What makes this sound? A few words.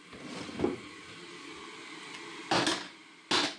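plastic containers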